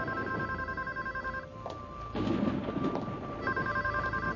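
House telephone ringing twice, each ring a fast trill of two tones lasting about two seconds, the second ring starting about three and a half seconds in.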